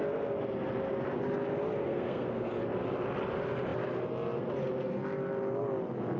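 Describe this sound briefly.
Several race car engines running at high revs as a pack of cars goes around the circuit.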